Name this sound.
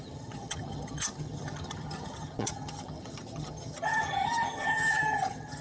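rooster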